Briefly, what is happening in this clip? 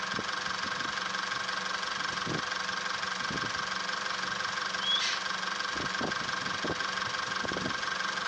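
2011 Holden Colorado's 3.0-litre four-cylinder turbo-diesel idling steadily, with a steady high whine over the engine note.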